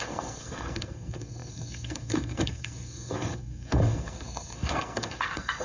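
Large cardboard shipping box being handled and its top flap pulled open: scattered scrapes and light clicks, with one sharp thump about four seconds in.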